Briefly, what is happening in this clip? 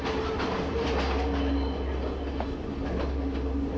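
Passenger train running, heard from its open carriage doorway as it comes out of a tunnel: wheels clattering over the rails over a steady low rumble.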